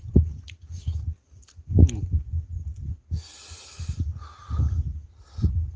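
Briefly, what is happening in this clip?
Close-miked eating sounds: chewing, lip smacks and finger licking, with short clicks and soft thumps.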